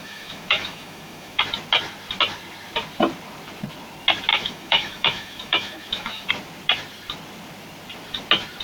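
Stylus tapping on a tablet's screen while handwriting: faint, short, irregular clicks, a couple per second.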